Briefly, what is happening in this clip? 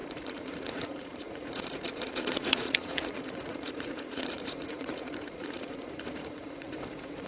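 Road bicycle ridden at speed in a group, heard from a camera mounted on the bike: a steady hum of tyres and air.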